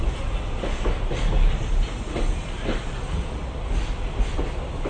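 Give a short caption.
Freight train rolling past.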